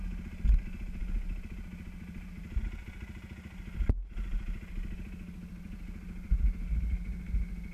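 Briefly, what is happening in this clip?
Enduro motorcycle engine revving up and down as the bike climbs a dirt and sand track.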